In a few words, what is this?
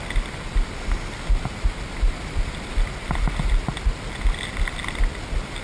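fishing reel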